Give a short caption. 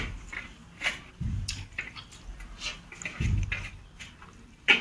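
Eating by hand from a steel plate: fingers mixing and scraping rice against the plate, with chewing, heard as irregular small clicks and soft thumps.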